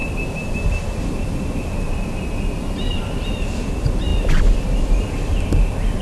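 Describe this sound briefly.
Woodland ambience: a steady high-pitched trill with short bird chirps over it, a low rumble underneath, and a few sharp clicks.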